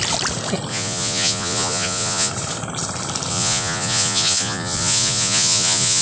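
A steady low rumble like wind on the microphone, with a few faint scattered clicks and squelches as hands pull young rice seedlings out of the wet mud of a seedbed.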